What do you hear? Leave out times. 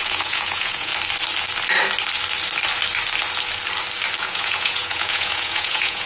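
Sliced onions sizzling hard in hot mustard oil in a metal kadai. The sizzle starts sharply as the onions hit the oil, with a few light knocks of the spatula against the pan.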